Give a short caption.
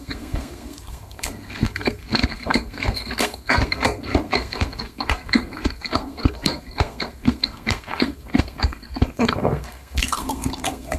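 A person chewing food close to the microphone: a steady stream of small, sharp wet clicks and smacks from the mouth.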